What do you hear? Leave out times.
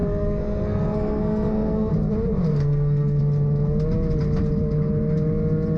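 Ford Focus V1600 rally car's 1.6-litre engine heard from inside the cabin, held at high revs along a gravel stage.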